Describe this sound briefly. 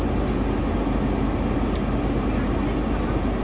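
Steady car engine and road noise heard inside the cabin.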